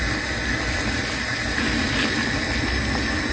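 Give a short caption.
Pot of water heating on the stove toward the boil: a steady hiss of forming bubbles.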